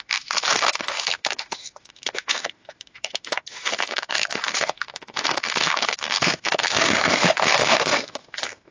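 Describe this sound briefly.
Foil wrapper of a hockey trading-card pack being torn open by hand: crinkling and ripping in several bursts with short pauses between them.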